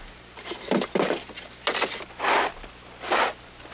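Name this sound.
wood knocks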